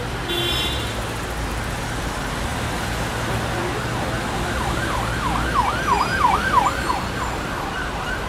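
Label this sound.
siren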